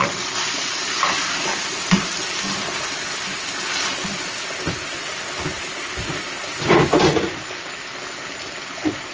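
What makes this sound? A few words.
frying pan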